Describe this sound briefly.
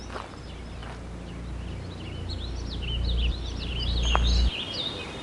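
Woodland birds chirping and calling, faint against a quiet background.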